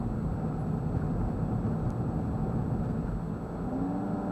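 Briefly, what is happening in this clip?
Steady road noise inside a moving car's cabin: a low rumble of tyres and engine on the highway, with faint humming tones that drift slowly in pitch as speed changes.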